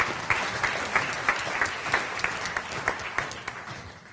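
Audience applauding, many hands clapping at once, dying away about three and a half seconds in.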